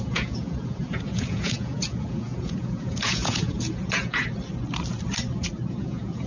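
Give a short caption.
Metal scissors snipping again and again into a soft, glittery lump.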